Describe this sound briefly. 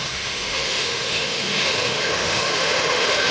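Food frying in a pan.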